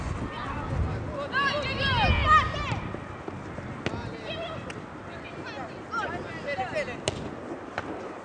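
Footballers shouting calls to each other on an outdoor pitch, loudest a second or two in and again near the end, with a few sharp knocks of the ball being kicked, about four seconds in and twice more around seven and eight seconds.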